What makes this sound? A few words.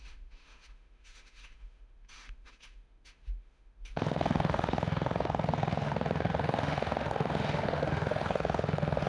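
helicopter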